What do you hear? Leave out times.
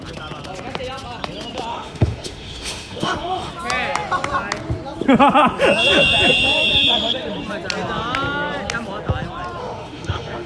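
Dodgeball play.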